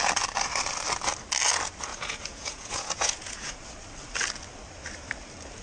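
Hand tool scraping and digging into creek gravel and small stones: a quick run of gritty scrapes and stone clicks, loudest about one and a half seconds in, then a few lighter scrapes and taps.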